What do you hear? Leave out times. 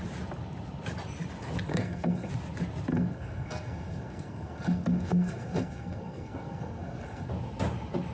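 Scattered clicks and knocks of hard parts being handled.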